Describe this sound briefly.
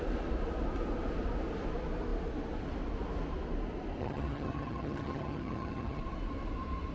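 BART train moving at an underground station platform: a loud, steady rumble.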